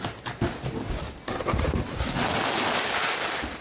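Bubble wrap rustling and crinkling as it is handled and pulled out of a cardboard box, with a few small knocks and clicks at first and a longer, louder stretch of rustling from about halfway through that fades near the end.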